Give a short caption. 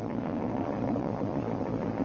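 Greek caique's engine running with a steady low drone.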